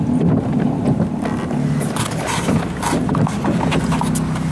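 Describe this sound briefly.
Car engine running with a steady low hum, heard inside the cabin, with scattered light clicks and knocks.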